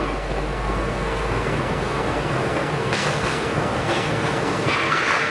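Steady machine noise, a constant hum and hiss with a low rumble underneath, with brief surges of hiss about two and a half and four and a half seconds in.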